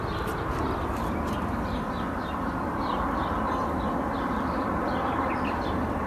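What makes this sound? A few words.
bird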